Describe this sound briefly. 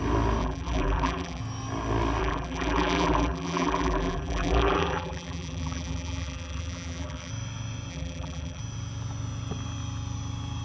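Goblin Kraken 580 electric RC helicopter in aerobatic flight.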